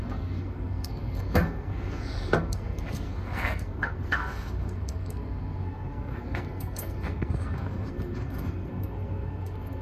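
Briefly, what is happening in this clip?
Small metal sewing-machine bobbins and a bobbin case clicking and clinking as they are handled, in a handful of separate clicks.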